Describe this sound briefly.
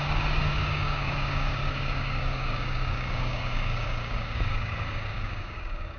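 KTM 690 Enduro R's single-cylinder engine running at road speed under wind rush.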